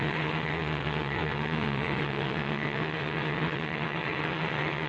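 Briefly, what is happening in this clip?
Wheeled walking excavator's diesel engine running steadily while its hydraulics move the legs and boom.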